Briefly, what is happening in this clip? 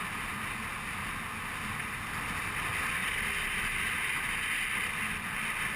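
Wind rushing over the microphone and longboard wheels rolling on asphalt at downhill speed: a steady rushing noise that swells louder several times.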